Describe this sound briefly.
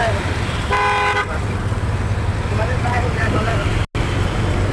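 Busy street traffic: a steady low rumble of engines and tyres.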